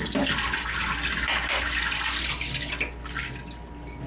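Tea tanning solution poured out of a glass jar into a stainless steel sink, splashing and trickling, with a couple of sharper splashes about halfway; it tails off near the end.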